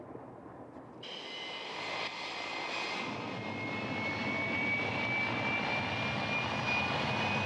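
MiG-31's twin Soloviev D-30F6 afterburning turbofans running at full afterburner for takeoff. The jet noise comes in suddenly about a second in with a high whine, then grows steadily louder while the whine slowly rises in pitch.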